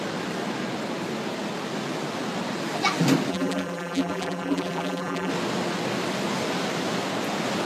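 Steady rushing road and wind noise of a moving vehicle, with a single short knock about two and a half seconds in.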